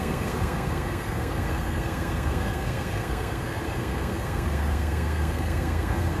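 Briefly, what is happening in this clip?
Hot oil sizzling steadily in a large wok as battered banana pieces deep-fry.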